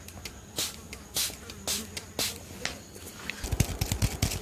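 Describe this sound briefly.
Fingernails tapping and scratching fast on a cardboard box, close to the microphone. A few sharp clicks come first.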